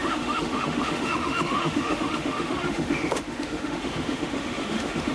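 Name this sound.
boat engine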